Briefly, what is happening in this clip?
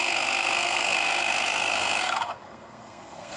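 Portable tire inflator's electric compressor running briefly.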